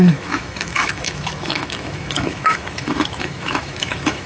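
Close-miked eating sounds of people chewing and biting food with their hands: wet mouth smacks and small clicks, with a short hum right at the start and one sharp click, the loudest sound, about halfway through.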